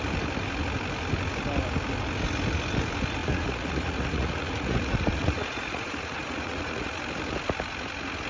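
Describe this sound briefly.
2003 Duramax LB7 6.6-litre V8 turbodiesel idling steadily at operating temperature, its oil filler open for a crankcase blow-by check.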